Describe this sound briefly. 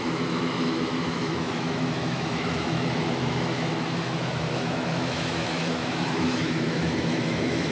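ATR-72 twin-turboprop airliner taxiing in close, its propellers running with a steady drone of several pitches that grows slowly louder as it nears.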